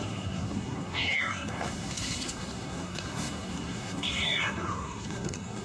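Two cat meows: a short one about a second in, then a longer one falling in pitch about four seconds in.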